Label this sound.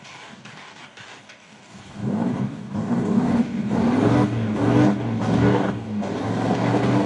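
truck engine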